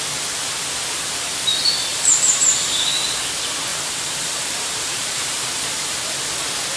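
Looking Glass Falls, a waterfall crashing down a rock face, gives a steady, full rushing hiss. A few short high-pitched sounds rise briefly above it about one and a half to three seconds in.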